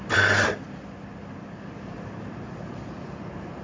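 A brief scrape, about half a second long, from the metal bottomless portafilter with its dose of ground coffee being handled on the scale, over a steady low hum.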